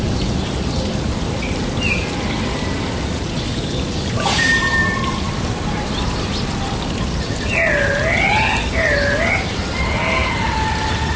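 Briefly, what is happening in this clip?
Water from a small waterfall running steadily, with birds calling over it.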